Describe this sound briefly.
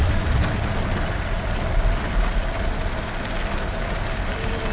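Rolling noise of a recumbent trike on a paved trail, heard through a handlebar-mounted camera: a steady low rumble of wind on the microphone and tyres on the road, with a faint steady hum above it.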